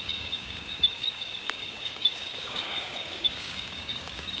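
Night insects trilling steadily in one high, even tone, with three sharp clicks in the first two seconds.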